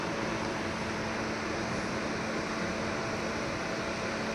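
Steady rushing noise with a faint low hum, like a machine or fan running, holding an even level throughout.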